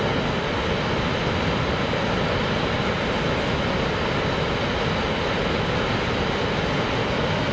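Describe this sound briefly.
Steady rushing of a large waterfall, Snoqualmie Falls, an even unbroken noise with no change.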